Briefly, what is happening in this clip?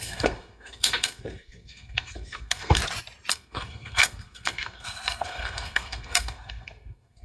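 Irregular sharp plastic clicks and taps with some scuffing, from hands handling the opened Lenovo IdeaPad 3 laptop's chassis and its broken I/O board.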